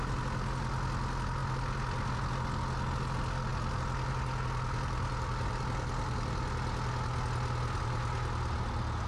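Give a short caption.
Cessna 172's piston engine and propeller running at low idle power during the landing rollout, a steady low drone.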